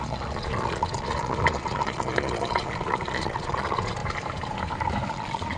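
Saucepan of soup simmering on the campervan's hob: faint, steady bubbling with small ticks and pops.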